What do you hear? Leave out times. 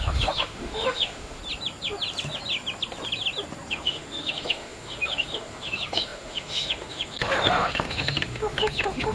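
Chickens: a constant fast, high peeping of chicks.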